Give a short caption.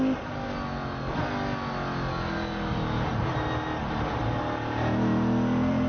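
Superlite Eagle Coupe race car's engine heard from inside the cockpit at full racing pace. The revs climb again and again, with sharp breaks at the gear changes.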